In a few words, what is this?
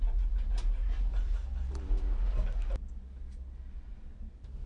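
gondola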